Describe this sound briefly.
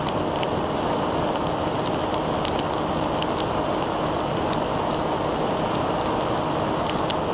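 Loud wind rush over the onboard camera of a Bixler 1.1 foam FPV plane in flight, over the steady hum of its Turnigy 2826-6 brushless motor and 8x3.4 propeller. Scattered sharp ticks of rain strike the airframe throughout.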